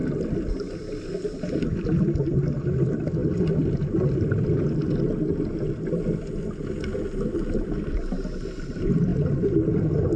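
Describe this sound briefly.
Scuba regulator breathing and bubbles heard underwater.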